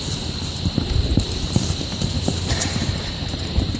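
Hoofbeats of a two-year-old horse under saddle on a sand arena: a run of low thuds, the loudest about one and a half seconds in.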